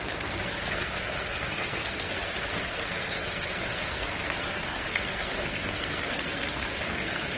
Im Wolfsbachtal an einem kleinen Bach unter einer Fussgängerbrücke. Das Plätschern des Wassers in der waldigen Stille mit Vogelgesang an einem milden Frühlingstag.
In the Wolfsbachtal art a small stream under a pedestrian bridge. The sound of the water in the silence of the forrest with birfds singing at a mild spring day.
Projekt - Stadtklang//: Hörorte - topographic field recordings and social ambiences
Essen, Germany, 18 April 2014, 17:30